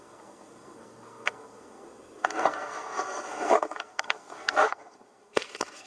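Handling noise of a gun with a camera mounted on it: after a quiet stretch with one click, loud rustling and scraping with sharp clicks starts about two and a half seconds in as the gun is lifted and tipped, and more clicks follow near the end.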